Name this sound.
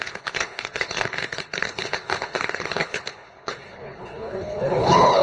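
firecrackers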